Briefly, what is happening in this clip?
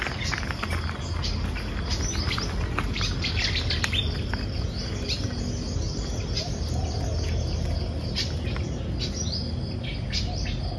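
Several birds chirping and calling over a steady outdoor background hum.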